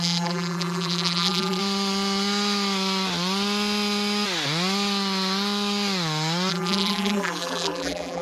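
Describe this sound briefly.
Chainsaw held at full throttle, cutting into the fibrous trunk of a fan palm.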